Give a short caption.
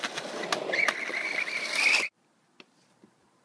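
Skateboard wheels rolling on a concrete sidewalk: a steady rolling rumble with many sharp clicks as the wheels cross the cracks in the pavement.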